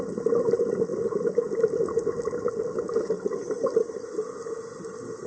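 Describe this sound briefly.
A scuba diver breathing through a regulator underwater.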